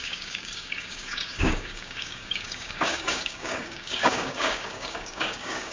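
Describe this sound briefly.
Battered chicken pieces deep-frying in a pot of hot sunflower oil.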